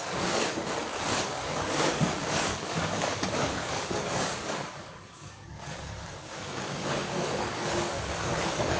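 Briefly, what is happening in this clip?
Rushing, gusting noise of wind buffeting the microphone, swelling and easing irregularly.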